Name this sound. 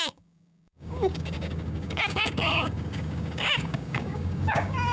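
goat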